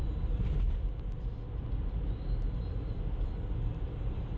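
Steady road and tyre noise of a car driving on an expressway, heard from inside the cabin, with a brief louder rush about half a second in.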